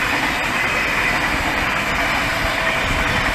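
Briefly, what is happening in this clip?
Sydney double-deck electric trains at a station. A departing Waratah set gives a faint motor whine.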